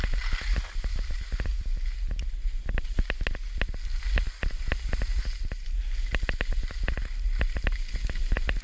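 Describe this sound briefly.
Wind buffeting the microphone of a downhill skier's camera in a steady low rumble, with the irregular scraping and chattering of skis carving over packed snow.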